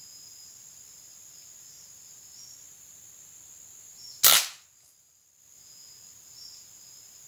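A single rifle shot, sharp and loud, about four seconds in, fired from a scoped hunting carabina at a bird in the trees. A faint steady high-pitched tone runs underneath.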